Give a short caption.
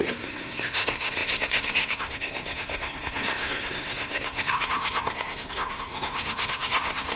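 Manual toothbrush scrubbing teeth in quick, rhythmic back-and-forth strokes.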